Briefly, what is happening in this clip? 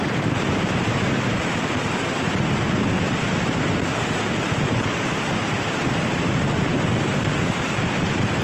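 Angle grinder with a sanding disc running steadily as it sands the edges of a wooden picture frame.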